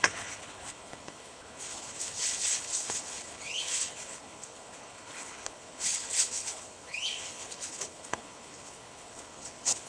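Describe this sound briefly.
Coyote gnawing and crunching on a treat, in bouts of crisp crunching with a few sharp cracks.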